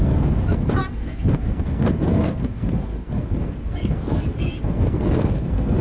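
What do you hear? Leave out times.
Wind buffeting the microphone: a loud, steady low rumble with gusts.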